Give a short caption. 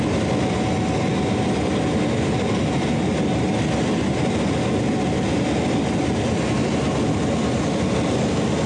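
Gleaner S68 combine harvesting and unloading corn on the go, heard from inside its cab: a loud, steady machinery drone with a thin steady whine.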